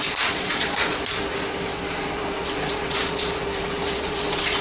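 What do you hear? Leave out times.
A Shih Tzu's dog shoes tapping on a hard laminate floor as it walks.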